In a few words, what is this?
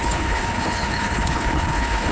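computer clicks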